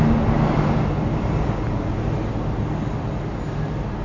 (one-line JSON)
{"title": "Bd de la Mer Caspienne, Le Bourget-du-Lac, France - Savoie Technolac", "date": "2022-09-07 11:15:00", "description": "Ici il n'y a que des sons anthropiques en cette saison, ventilation de l'Espace Montagne, parachutistes, véhicules en circulation.", "latitude": "45.64", "longitude": "5.87", "altitude": "235", "timezone": "Europe/Paris"}